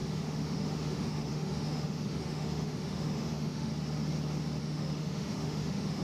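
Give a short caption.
A single-engine propeller light aircraft's piston engine and propeller droning steadily, heard from inside the cabin.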